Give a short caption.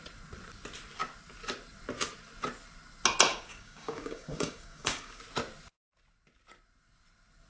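Plastic jug knocking and scraping against a pot of cake batter as its contents are worked out: many small clicks and knocks.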